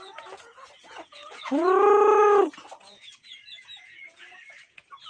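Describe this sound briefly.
Chickens feeding at a wooden trough.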